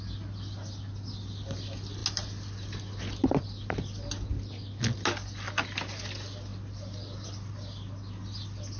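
Several sharp clicks and knocks close to the microphone, the loudest about three and a half seconds in, over a steady low hum, with faint bird chirps in the background.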